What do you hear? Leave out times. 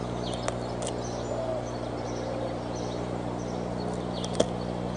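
Bald eagle chicks peeping in short high chirps, over a steady low hum.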